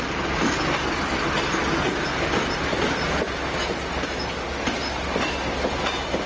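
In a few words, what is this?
diesel locomotive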